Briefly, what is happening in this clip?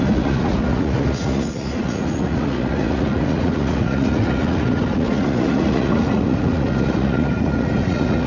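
Double-stack container freight train rolling past close by: a steady loud rumble of the well cars, with wheels clacking over rail joints.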